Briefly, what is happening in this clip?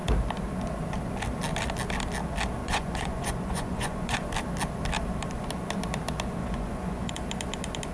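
Razer DeathAdder V2 X HyperSpeed gaming mouse buttons clicking: a click sound test of sharp mechanical clicks in fast runs, with short pauses between the runs.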